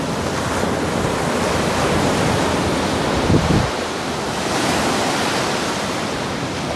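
Ocean surf washing onto a sandy beach: a steady hiss of small breaking waves, with a short low thump about three and a half seconds in.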